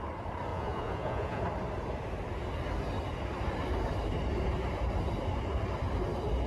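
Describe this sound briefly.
Container wagons of a long intermodal freight train rolling past: a steady rumble and clatter of steel wheels on the rails.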